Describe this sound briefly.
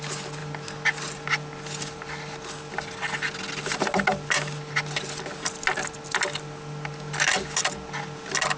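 Graphite pencil sketching on paper: many quick, irregular scratchy strokes and taps.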